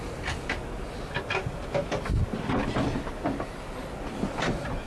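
Wood-fronted kitchen drawer being pushed shut and pulled open by hand: a string of short clicks and knocks from the drawer and its runners, with a duller thump about halfway through.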